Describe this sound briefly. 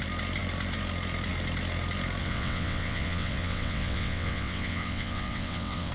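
A chainsaw running as it cuts a section off a cedar log.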